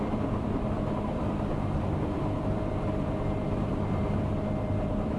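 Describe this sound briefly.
Tokyu 8500-series electric train running, heard from inside a motor car: a steady rumble of wheels and traction motors with whining tones.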